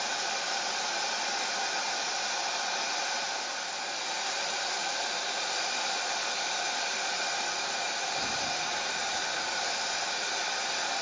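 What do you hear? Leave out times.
Steam hissing steadily from a small steam tank locomotive at a standstill, with a few steady tones in the hiss.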